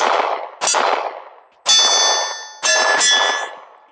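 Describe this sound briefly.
Smith & Wesson M&P Shield Plus pistol firing a string of about seven shots at uneven intervals.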